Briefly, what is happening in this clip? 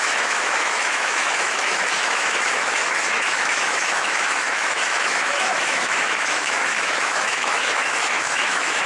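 Audience applauding, breaking out all at once and holding steady and dense.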